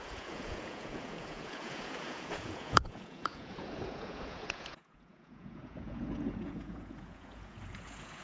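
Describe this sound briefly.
Sea waves washing against the rocks of the shore.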